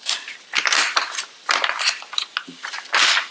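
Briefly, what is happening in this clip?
A sheet of origami paper rustling and crackling in many short, irregular bursts as hands lift it, unfold its creases and press it flat.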